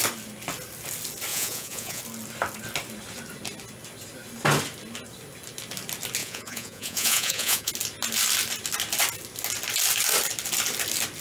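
Foil wrapper of a trading-card pack crinkling in gloved hands in scattered bursts, thickest near the end. One sharp knock about four seconds in.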